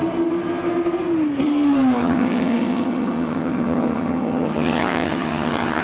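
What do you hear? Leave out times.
Race cars driving past one after another at speed, their engines revving and falling in pitch as each goes by. A low, steady engine note from a slow-rolling car comes first.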